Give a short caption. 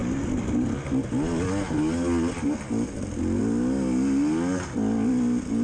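Dirt bike engine revving hard under throttle, its pitch climbing and falling several times with brief dips in between as the rider works the throttle and gears.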